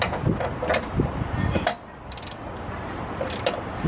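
Irregular sharp clicks and knocks of a socket wrench and extension being worked on a bolt in the engine bay, with one louder metallic click about two seconds in.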